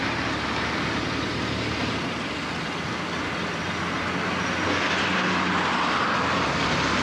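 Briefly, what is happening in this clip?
Road traffic with vehicle engines running, a steady hum and noise.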